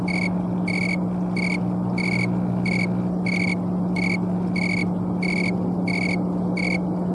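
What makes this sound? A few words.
tree cricket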